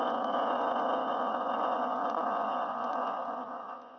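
A woman with Parkinson disease, before voice treatment, holds the vowel 'ah' on one deep breath for as long as she can. The voice is steady but rough and noisy, with no clear, clean pitch, and it fades out near the end as her breath runs out.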